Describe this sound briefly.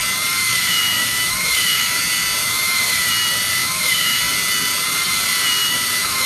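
Two LEGO EV3 servo motors running at full speed, turning plastic gears that drive a drawing arm: a steady high whine with a faint regular wavering.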